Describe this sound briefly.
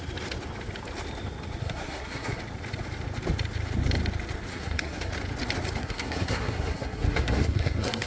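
Small motorbike riding along a road: a steady engine rumble mixed with wind rushing over the microphone, with a few louder gusts.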